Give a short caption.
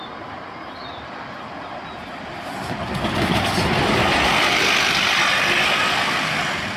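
Single-deck buses driving over a railway level crossing and past close by: two long swells of engine and tyre noise.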